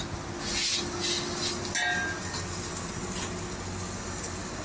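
Metal tongs clinking once against the charcoal grill's wire rack about two seconds in, a single sharp strike with a short ringing. Before it, a brief soft scrape about a second in, over faint background noise.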